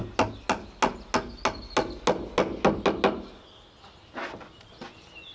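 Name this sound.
hammer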